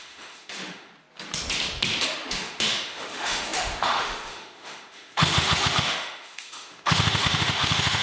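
Airsoft rifles firing: scattered shots in the first half, then two long full-auto bursts of rapid, evenly spaced shots, starting about five and seven seconds in.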